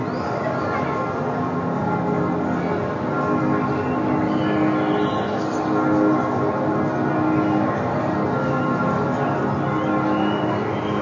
Soundscapes > Urban
Switzerland Bern church bells children birds
The church bells of Bern, with sounds of nearby children playing, birds singing, and occasional traffic. Recorded 26 April 2025 with Clippy EM272s.
bells, traffic, city, people, street, field-recording, children